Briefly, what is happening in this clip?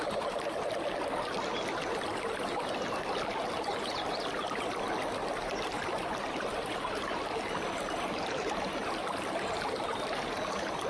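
Shallow stream running and trickling over rocks, a steady rush of water.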